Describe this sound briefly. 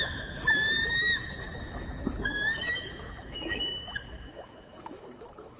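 Golden eagle calling.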